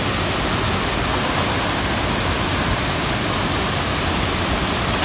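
Steady rushing of water from a tall waterfall and the rocky stream below it, an even hiss with no breaks.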